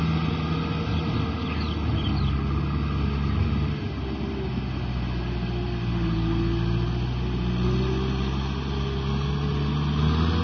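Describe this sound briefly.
Kubota M6040SU tractor's diesel engine running steadily under load while driving a rotavator through wet mud.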